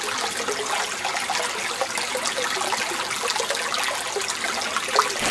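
A small forest stream trickling, a steady rush of running water that grows a little louder near the end.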